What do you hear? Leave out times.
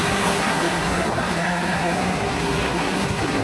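Onboard sound of a rental go-kart at racing speed: its engine runs steadily at high revs, the pitch dipping and rising a little, over a constant rush of wind and track noise.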